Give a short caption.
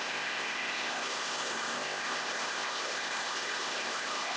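Steady hiss of heavy road traffic on a wet road, tyres and engines blending together.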